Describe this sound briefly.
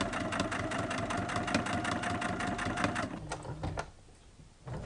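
Electric sewing machine stitching through layered cotton fabric at a fast, even rate with a steady motor whine.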